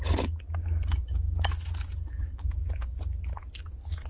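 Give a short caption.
Close-miked chewing and crunching of food.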